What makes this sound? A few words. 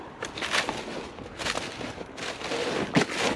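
footsteps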